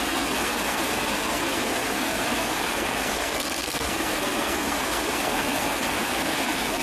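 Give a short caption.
A shallow rocky stream rushing steadily over stones, a constant watery hiss.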